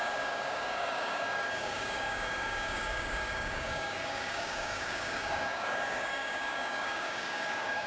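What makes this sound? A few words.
hair dryer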